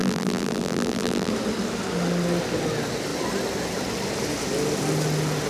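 Shallow stream water rushing and churning over stones, a steady rush, with people's voices talking over it.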